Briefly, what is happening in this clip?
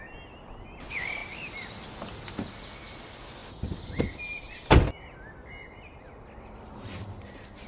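Birds singing over steady outdoor ambience.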